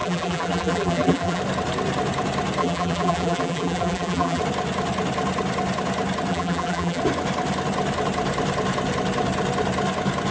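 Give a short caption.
Industrial programmable pattern sewing machine stitching through thick nylon safety-harness webbing, running steadily with a rapid, even needle rhythm.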